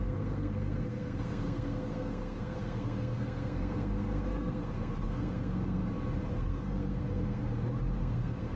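2018 Ford GT's twin-turbo 3.5-litre V6 running steadily as the car creeps forward at walking pace, heard from inside the cabin.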